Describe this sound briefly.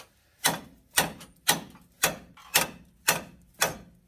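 Steady hammer blows on a 2006 Chevrolet Trailblazer's front steering knuckle, knocking the original, age-stuck upper ball joint free of its pinch-bolt clamp.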